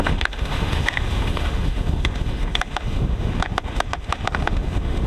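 2015 Giant Reign Advanced mountain bike descending a dirt singletrack: a steady low rumble of wind on the microphone and tyres on the dirt, broken by irregular sharp clicks that come thickest from about the middle onward.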